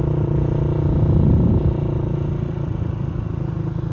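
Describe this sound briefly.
Motorcycle engine running at a steady cruising speed, an even hum that holds nearly unchanged.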